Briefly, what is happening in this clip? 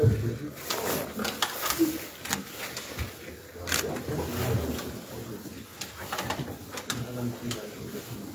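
Low, indistinct voices and murmuring from a standing congregation in a crowded mosque, with no clear words.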